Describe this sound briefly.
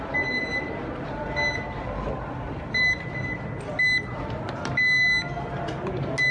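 Metro fare-card readers beeping as passengers tap their cards on the way through: six short, high single-pitched beeps at uneven intervals.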